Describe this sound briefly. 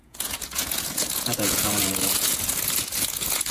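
Thin clear plastic bags crinkling and rustling as hands unwrap the parts of a PVC dragon figure.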